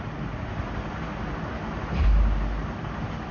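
Steady rushing background noise, with a short low rumble about two seconds in.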